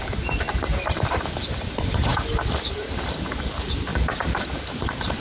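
Outdoor wind rumble on the microphone, with scattered sharp clicks and knocks at irregular intervals.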